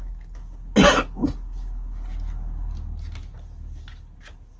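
A man coughs sharply once about a second in, with a smaller second cough just after. Faint paper rustles and light ticks follow as a CD booklet is handled.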